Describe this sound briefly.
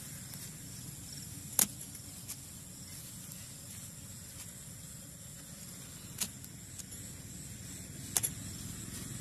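A red-handled digging tool striking and chopping into hard soil at a frog's burrow.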